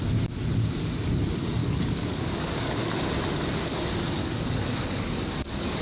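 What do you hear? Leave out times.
Heavy thunderstorm rain pouring steadily.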